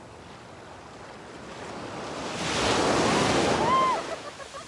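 A wave washing in at the shore: a rush of water building up over a couple of seconds, then dying away. A short, arched high chirp sounds at its peak, followed by a few faint chirps.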